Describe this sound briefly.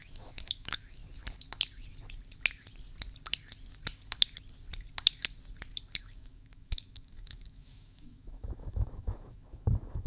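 Gloved hands rubbing and crinkling against the silicone ears of a binaural ASMR microphone.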